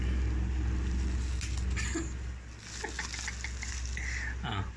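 Bubble wrap crinkling and crackling in scattered small clicks as a cat bites and paws at it, with a quick run of clicks about two and a half seconds in, over a steady low hum.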